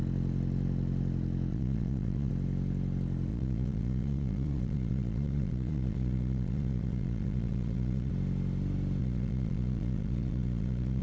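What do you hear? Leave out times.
Honda CB1100's air-cooled inline-four engine idling steadily through an Arrow Race-Tech exhaust, an even exhaust note with no revs.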